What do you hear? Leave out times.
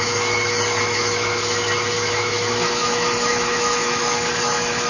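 KitchenAid stand mixer's motor running steadily with a whine, driving the pasta extruder attachment as it presses out spaghetti.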